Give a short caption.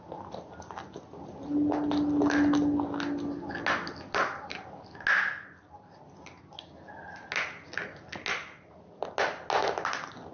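Close-up crunching and chewing of big square pieces of slate: repeated sharp, brittle cracks as pieces are bitten off and ground between the teeth.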